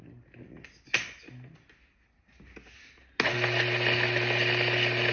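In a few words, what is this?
coffee grinder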